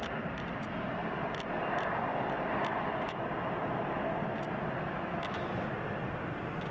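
Boeing 737 jet airliner's engines running at high power during the takeoff roll: a loud, steady jet roar that swells and eases slightly as the aircraft moves away down the runway.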